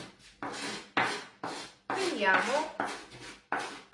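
Hand scraping and rubbing over a floured wooden pastry board in quick, even strokes, about two a second. A brief pitched sound that bends up and down comes about halfway through.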